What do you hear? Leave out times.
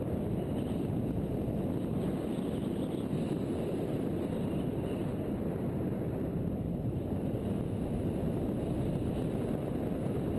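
Steady wind rushing over an action camera's microphone held out on a pole during a tandem paraglider flight, a dense low rumble with no pauses.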